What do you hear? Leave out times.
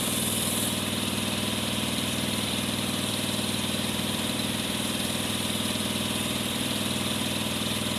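Motorboat engine running steadily under way, with a high hiss over it. Its tone jumps abruptly a few times.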